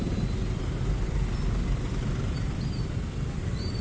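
Steady low rumble of motor scooter engines crawling in a dense traffic jam, heard from one of the scooters, with a few faint high chirps.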